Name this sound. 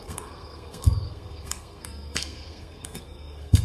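ambient soundscape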